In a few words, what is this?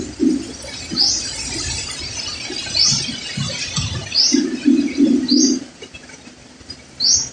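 bird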